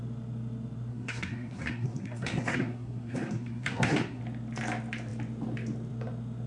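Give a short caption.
A kitten's paws and a feathered bungee toy knocking and skittering on a hard floor as she jumps and pounces, in scattered clusters of short sharp taps, over a steady low hum.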